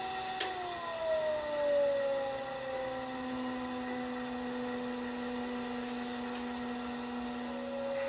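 Electric pottery wheel motor whining steadily. After a sharp click about half a second in, its pitch slides down over a few seconds as the wheel slows, then holds. Near the end a hissing scrape comes in as a metal tool cuts clay at the base of the spinning cup.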